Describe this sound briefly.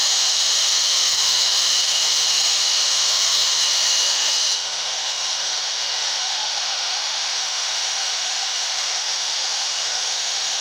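Log band saw running and cutting lengthwise through a large log: a loud, steady, hissing whine that grows louder and eases off several times as the blade works through the wood, settling steadier and quieter for the last part.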